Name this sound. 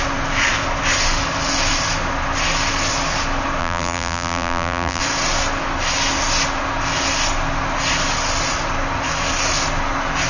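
razor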